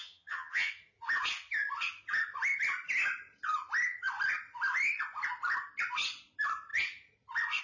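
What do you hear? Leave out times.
Cucak emas Papua songbird singing.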